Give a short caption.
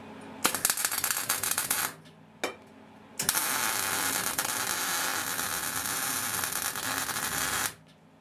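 MIG welder arc crackling on a square steel tube.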